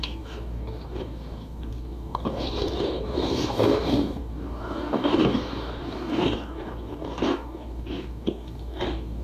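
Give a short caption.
Someone chewing and crunching food close to the microphone: a string of short crunches.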